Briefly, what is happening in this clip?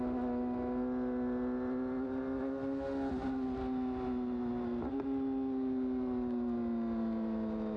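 Yamaha YZF-R6 inline-four sport bike engine through an Akrapovic short end can, running hard under a rider: its pitch sinks and climbs slowly, with a few brief breaks where the note drops at shifts or throttle changes.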